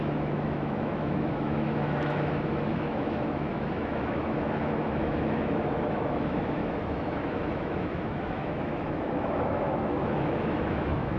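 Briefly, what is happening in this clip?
MBB Bo 105 helicopter in flight: a steady rotor and twin-turbine noise with a constant tone running through it.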